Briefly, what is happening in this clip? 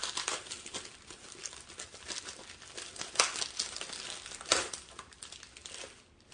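Packaging crinkling and crackling as it is handled, in irregular bursts of rustle.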